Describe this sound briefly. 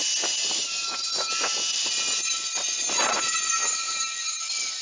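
Angle grinder cutting through the steel wall of an empty LPG gas cylinder: a loud, steady high-pitched grinding screech, the motor's whine shifting in pitch through the cut.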